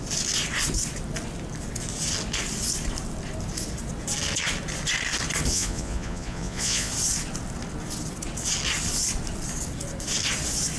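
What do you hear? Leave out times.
Glossy photobook pages turned and handled by hands in disposable gloves: a run of soft paper rustles and page flips.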